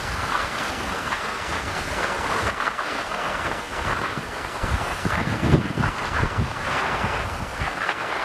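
Skis hissing and scraping over packed snow, swelling and fading in waves, with wind rumbling on the microphone.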